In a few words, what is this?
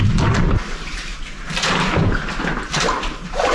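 footsteps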